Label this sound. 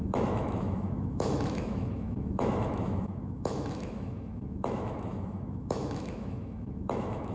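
footsteps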